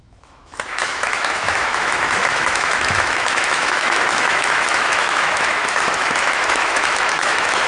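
About a second and a half of near silence, then an audience starts applauding and keeps clapping steadily.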